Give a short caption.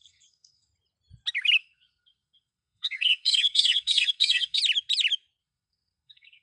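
Sooty-headed bulbul singing in full voice.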